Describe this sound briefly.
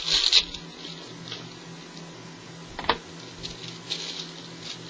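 Dry crackling and rustling in quick, irregular bursts as hands crumble and handle dry herb and paper for rolling a joint.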